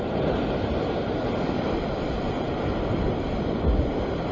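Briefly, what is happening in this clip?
Ocean surf breaking and washing against a rocky cliff base.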